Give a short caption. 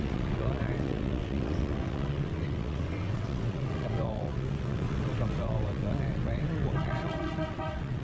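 Busy city street traffic, mostly motorbikes, passing in a steady rumble.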